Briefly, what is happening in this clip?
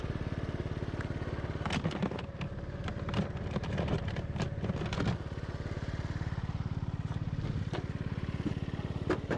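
Items being handled and moved about in a dumpster.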